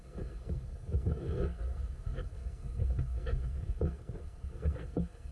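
Low, steady rumble of a passenger boat under way, with irregular gusts of wind buffeting the microphone.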